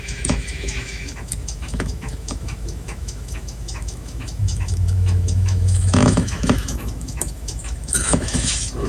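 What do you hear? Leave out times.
Small metal clicks and scrapes of steel tweezers working in an open Seiko 6309 watch case and movement, with a few louder clicks.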